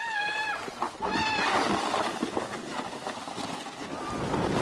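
A high, held, wavering squeal from a person that breaks off about a second in. Then the rough hiss and scrape of a plastic sled sliding over packed snow, growing louder toward the end.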